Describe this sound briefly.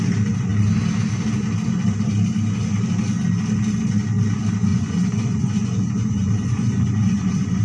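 Steady low drone of a chairlift-style sky ride's moving chair and haul cable, which a rider takes for vibration coming from behind.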